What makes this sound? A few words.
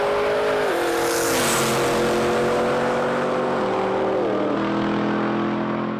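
truck engine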